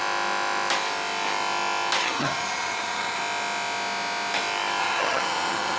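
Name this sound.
hair clipper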